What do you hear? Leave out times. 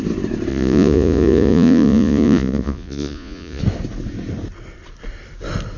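Yamaha YZ250 single-cylinder two-stroke dirt bike engine running hard.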